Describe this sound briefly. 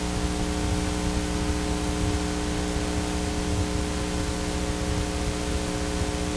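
Steady electrical hum with several fixed tones over a faint hiss, and no other sound: an empty audio track.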